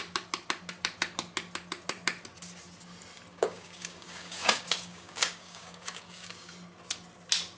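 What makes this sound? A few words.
spice shaker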